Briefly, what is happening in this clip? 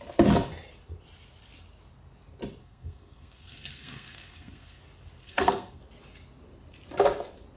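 Kitchen handling sounds from cooking prep.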